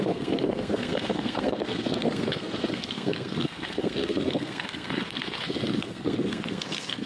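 Wind buffeting the microphone of a bike-mounted or handheld camera, mixed with mountain-bike tyres rolling over a gravel trail. Many small clicks and rattles run through the sound as the bike and camera shake over the stones.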